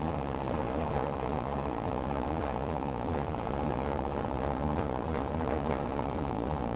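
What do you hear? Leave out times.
Single-cylinder stationary diesel engine running steadily, driving a coconut husk decorticator, with an even mechanical clatter.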